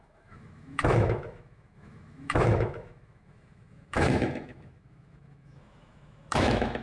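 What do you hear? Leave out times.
Homemade PVC carbide cannon going off: acetylene from calcium carbide and water is set off by a lighter spark. There are about eleven sharp bangs spread over the time, each with a short echoing decay.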